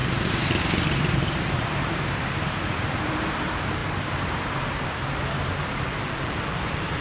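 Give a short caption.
Street traffic.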